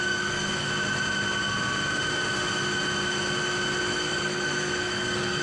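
Steady drone of cooling-tower plant machinery, electric motor-driven water pumps running, with a constant high whine over a rushing hiss.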